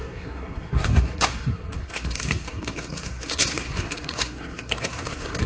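Clear plastic bags crinkling and small plastic shoe charms clicking as they are handled, in a run of rapid, irregular clicks and rustles that starts about half a second in.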